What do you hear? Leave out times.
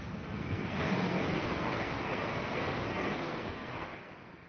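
NordWestBahn class ET 440 electric multiple unit (Alstom Coradia Continental) passing close by.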